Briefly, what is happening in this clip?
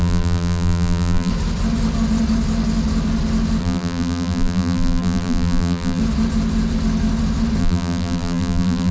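Mk1 Ford Fiesta's turbocharged Zetec engine idling steadily through its newly made full exhaust system.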